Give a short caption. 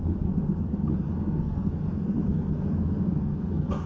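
Seibu 8500 series rubber-tyred guideway train heard from inside the cab while running: a steady low rumble of tyres on the concrete track and traction motors.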